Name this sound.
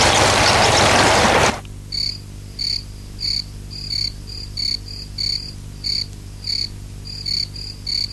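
night animal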